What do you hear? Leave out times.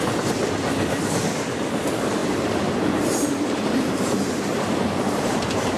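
Double-stack container train of well cars rolling past close by at speed: steel wheels clattering over the rail joints in a clickety-clack over a loud, steady rumble.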